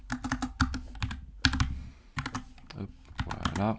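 Typing on a computer keyboard: quick, irregular runs of keystrokes, with a brief pause about halfway through.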